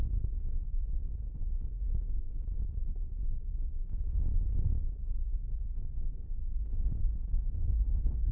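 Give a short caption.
Steady low rumble and road noise of a vehicle towing along a rough dirt track, with frequent rattles and knocks, picked up by a camera mounted on the tow bar.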